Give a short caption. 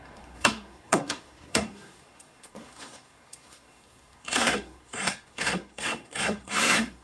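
Cordless drill boring holes into a plastic fuel tank, with a steady high motor whine.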